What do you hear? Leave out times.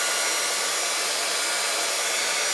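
Craft heat gun blowing steadily over a paper tag to melt embossing glaze, with a steady motor whine.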